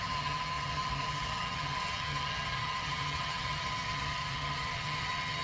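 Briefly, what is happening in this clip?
A steady machine hum with a constant high whine over a hiss, unchanging throughout.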